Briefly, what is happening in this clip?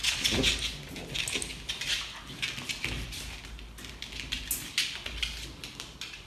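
Hungarian Vizsla puppies scuffling and playing, their claws pattering and scratching irregularly on a hard floor.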